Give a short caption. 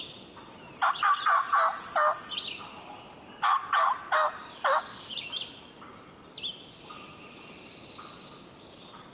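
Wild turkeys calling.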